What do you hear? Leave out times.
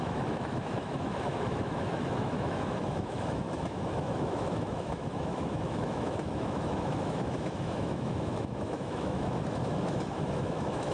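Passenger train running at speed, heard from an open coach window: a loud, steady rumble of wheels on the rails mixed with rushing air.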